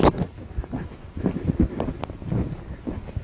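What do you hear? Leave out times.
Footsteps of a hiker walking a forest trail at a steady pace, the later steps landing on wooden boardwalk planks.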